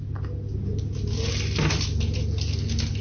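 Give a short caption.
Thin plastic film crinkling as individually wrapped cheese slices are peeled out of their wrappers.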